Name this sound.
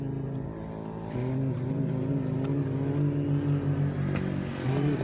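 engine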